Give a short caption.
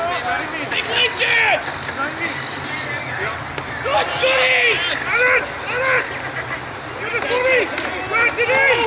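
Players and spectators shouting and calling across an Australian rules football ground.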